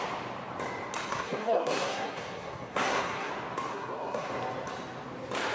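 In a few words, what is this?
badminton racket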